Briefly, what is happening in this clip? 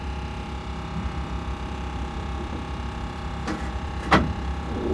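Steady mechanical hum of a small motor, with a few sharp knocks.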